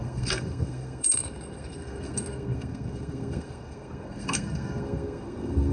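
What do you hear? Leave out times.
Small metal clicks and clinks of sway bar end link hardware being handled and a nut threaded on by hand.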